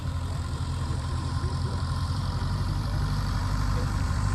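A piston engine running steadily at low revs, a low hum that grows slightly louder toward the end.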